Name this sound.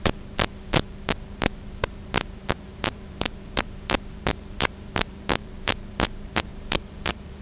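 VHS tape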